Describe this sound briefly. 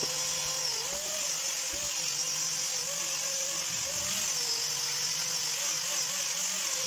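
Angle grinder running steadily with an abrasive disc pressed against a weld on stainless steel pipe: a high grinding hiss over the motor's whine, which wavers slightly as the disc works the joint.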